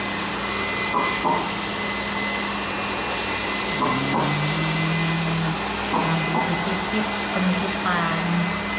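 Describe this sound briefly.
Steady motor or fan hum with a constant high whine over a low drone.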